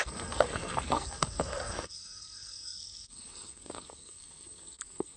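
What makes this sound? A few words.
frying food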